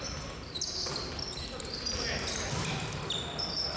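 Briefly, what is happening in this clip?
Sounds of a basketball game in a large, echoing sports hall: a basketball bouncing on the wooden court, with players' voices calling out throughout.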